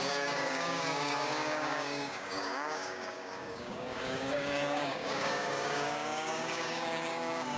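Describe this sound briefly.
Several racing scooter engines revving hard and changing gear as they pass, their pitches rising and falling and overlapping.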